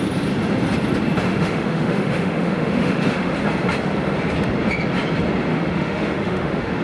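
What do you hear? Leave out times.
Freight train of bogie tank wagons rolling past, their wheels running steadily on the rails.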